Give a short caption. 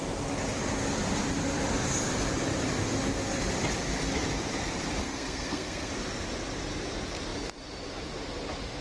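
Running noise of a passenger train heard from an open coach doorway, with its wheels rolling and rattling over the rails.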